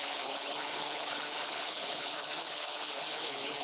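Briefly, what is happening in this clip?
DJI Inspire 2 quadcopter's motors and propellers running steadily in flight, heard close up from the camera it carries. The sound is a hum of several tones that waver slightly in pitch over a hiss.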